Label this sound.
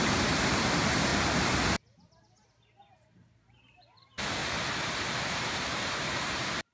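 rushing water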